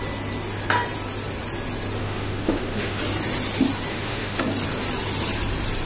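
Wooden spatula stirring thick mutton masala curry as it fries in a metal pot, with a light sizzle that grows a little about two and a half seconds in. A few soft knocks of the spatula against the pot, the first about half a second in, over a steady low hum.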